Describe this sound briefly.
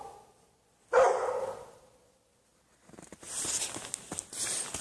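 A dog barking in three bursts of quick, repeated barks, each trailing off. It is a dog chained outside in the snow, barking on and on for hours.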